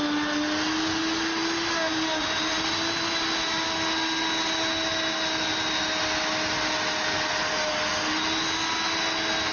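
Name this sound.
router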